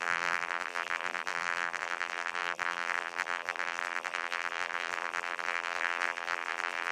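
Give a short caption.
A large audience applauding steadily: a standing ovation.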